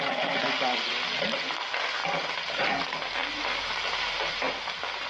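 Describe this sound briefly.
Chopped vegetables sizzling and crackling in hot oil in a wok while being stirred.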